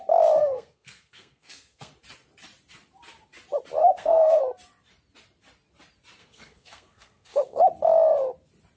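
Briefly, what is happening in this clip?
Spotted dove cooing.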